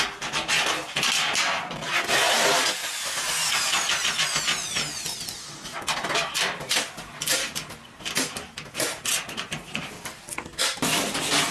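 Metal clicks and knocks as bolts are fitted through a caster bracket on a sheet-iron washing machine body, with a short stretch of power-tool whine as a drill-driven nut driver tightens them.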